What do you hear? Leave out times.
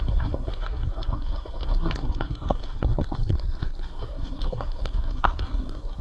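Water sloshing and gurgling, with many small clicks and knocks throughout.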